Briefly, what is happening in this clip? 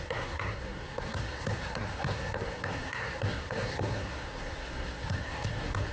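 A heavy cleaver chopping water snake meat, with its bones and skin, on a thick wooden chopping block.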